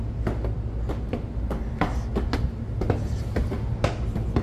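Footsteps climbing hard concrete stairs and then walking onto a tiled floor: sharp steps, about three a second, over a low steady hum.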